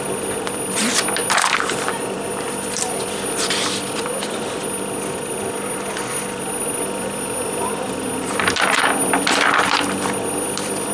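Glossy catalogue pages being turned and smoothed flat, rustling in several bursts, loudest about a second in and again around eight to nine seconds in. A steady high-pitched whine runs underneath: a recording glitch.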